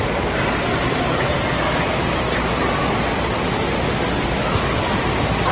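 Steady rushing noise of an indoor water park pool: running water and splashing, with voices echoing faintly in the hall. A brief wavering shout rises above it about five and a half seconds in.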